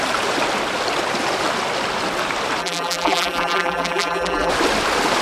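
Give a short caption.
Fast, shallow river water rushing and churning steadily over a breached bank and around a person's legs.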